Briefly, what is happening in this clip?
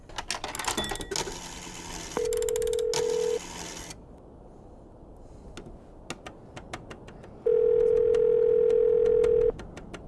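Vintage coin-operated rotary payphone: a coin clattering into the slot with mechanical clicks.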